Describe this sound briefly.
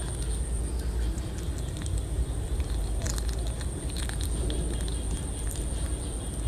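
Kitten chewing small boiled fish, a run of many small wet clicks and crunches at an irregular pace. A steady high-pitched whine runs underneath.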